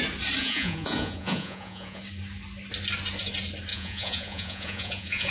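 Hot cooking oil in a wok, a brief hiss and a sharp knock in the first second, then about three seconds in sliced garlic drops into the oil and starts sizzling with a dense crackle.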